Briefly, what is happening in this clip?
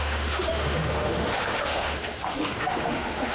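Kayak paddles dipping and splashing in canal water, with irregular splashes and trickling, echoing inside a brick canal tunnel.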